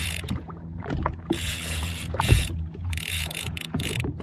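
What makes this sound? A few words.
fishing reel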